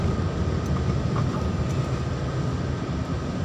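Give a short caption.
Steady low rumble of a truck's engine heard inside the cab, with a few sharp clicks scattered through it.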